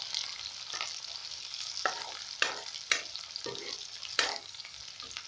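Sliced onions sizzling in hot oil in a kadhai while a spatula stirs them, knocking and scraping against the pan in irregular sharp clacks over a steady hiss.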